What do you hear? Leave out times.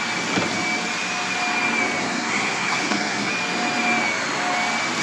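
Vacuum cleaner running steadily with a high motor whine as it sucks up crunchy grit, which crackles and rattles through it in several short spells.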